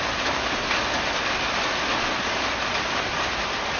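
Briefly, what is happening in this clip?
Steady rain drumming on a corrugated tin roof, with water running off the roof edge in streams: an even, unbroken hiss of drops that neither builds nor dies away.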